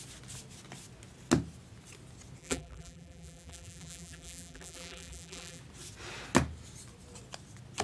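Trading cards being handled and slid through the hands, a faint rustle broken by four sharp taps. The loudest taps come near one and a half seconds in and near six and a half seconds in.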